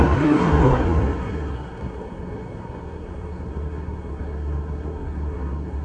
E-type Jaguar, car engine, rev-twice ,mono
E-type Jaguar engine recorded reving twice standing infront of the car hearing more of the engine.